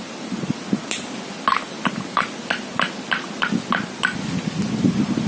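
Rock salt being pounded in a small stone mortar: about ten sharp knocks, roughly three a second, each with a short ring.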